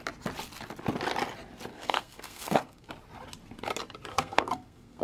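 Packaging being handled: a cardboard box and its plastic wrap rustling and crinkling, with irregular clicks and taps of a clear plastic cube display case.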